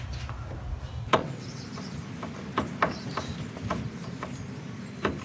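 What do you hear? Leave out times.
Scattered small clicks and soft knocks as a rubber hood seal is pressed by hand into its metal track on a 1962 VW Beetle, over a low steady hum.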